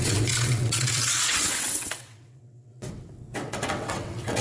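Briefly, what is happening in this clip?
Quarters clinking and jingling as they are handled during a laundromat coin collection, with scattered metal clicks over a steady low machine hum.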